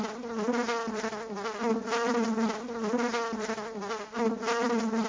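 A flying insect buzzing, its pitch wavering up and down as if it circles about. It swells louder twice, about two seconds in and again near four and a half seconds.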